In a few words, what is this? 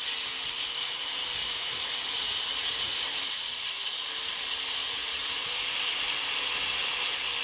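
angle grinder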